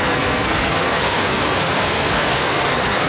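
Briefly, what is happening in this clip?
Steady rain falling, an even hiss of rain on hard surfaces.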